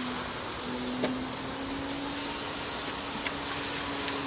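Electric RC Yak 54 model plane's motor and 12-inch propeller buzzing steadily in flight at a distance, one even droning tone.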